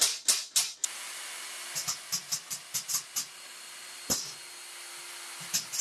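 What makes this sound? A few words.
trowel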